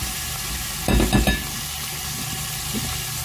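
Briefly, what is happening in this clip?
Breaded chicken deep-frying in hot oil in a pot under a mesh splatter screen: a steady sizzle.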